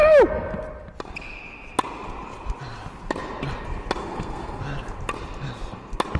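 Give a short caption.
Tennis rally on an indoor hard court.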